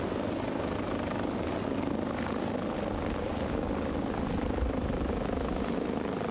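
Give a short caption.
Ornge AgustaWestland AW139 air ambulance helicopter flying low overhead: the rotor and turbines run steadily and loudly, with a thin high whine above them.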